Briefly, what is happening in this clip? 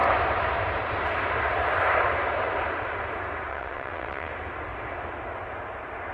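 Airbus A330's twin jet engines at takeoff power during the takeoff roll.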